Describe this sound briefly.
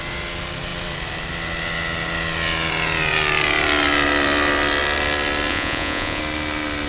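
Radio-controlled scale model Zero fighter flying past, its motor and propeller droning.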